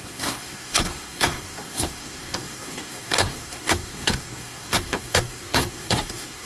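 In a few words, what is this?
bamboo knocking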